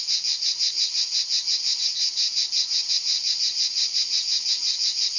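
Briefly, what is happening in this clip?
Insects chirping outdoors.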